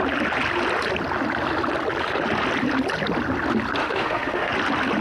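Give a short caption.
Water splashing and lapping against a plastic Lifetime kayak's hull as it is paddled on calm water, a steady crackly sloshing with paddle drips.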